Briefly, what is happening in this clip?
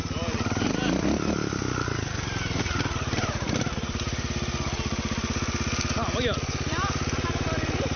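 Trials motorcycle engine running at low revs through a slow section, with short bursts of throttle as the bike climbs over rocks and roots, heard close up on a helmet-mounted microphone.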